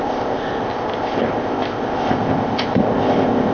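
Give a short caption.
Steady hum with a few sharp clicks and knocks.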